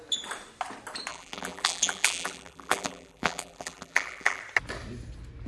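Table tennis ball struck back and forth in a rally: a quick, irregular series of sharp clicks off bats and table. It stops about four and a half seconds in, giving way to a low steady hum.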